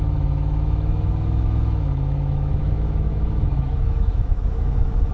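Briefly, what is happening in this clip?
Chevy Silverado / GMC Sierra 1500 5.3L V8 through a CORSA 3.0-inch cat-back exhaust at Sport sound level, accelerating through the gears. The engine note climbs and drops back at each upshift. Heard first from inside the cab.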